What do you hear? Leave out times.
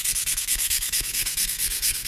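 A marker rubbing back and forth on paper, coloring in.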